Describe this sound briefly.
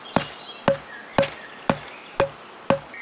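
Tarp stake being hammered into the forest floor.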